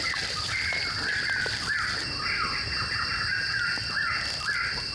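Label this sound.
bird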